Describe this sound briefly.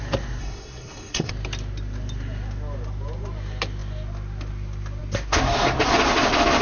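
620 hp Cummins ISX inline-six diesel truck engine, just started, running at a steady low idle with scattered clicks and knocks.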